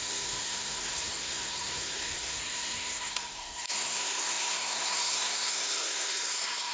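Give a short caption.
Handheld electric paint sprayer running and spraying: a steady whine from its motor over a constant rush of air.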